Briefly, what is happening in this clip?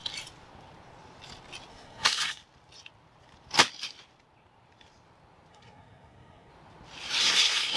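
Dry sugarcane stalks and leaves being handled and broken: a run of sharp, irregular snaps and cracks.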